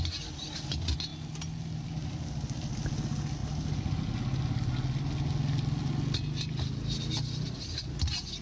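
Metal spatula scraping and clicking against a large kadai while egg curry sizzles in it, the sizzle strongest at the start and again from about six and a half seconds in. Under it runs a steady low engine-like hum, loudest through the middle.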